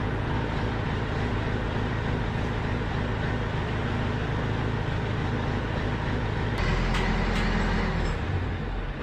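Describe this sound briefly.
Diesel farm tractor engine running steadily under way, its engine speed shifting several times as it manoeuvres.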